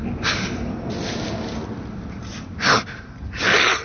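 A woman sniffing and breathing hard in about four short, noisy breaths, the loudest near the end, as the chilli heat of very spicy noodles gets up her nose.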